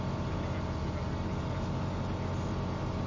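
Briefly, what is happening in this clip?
Grob G109B motorglider's 100 hp FADEC-controlled Rotax 912 four-cylinder engine and constant-speed MT propeller running steadily in flight, heard inside the cockpit as a loud, even drone with several fixed tones that do not change.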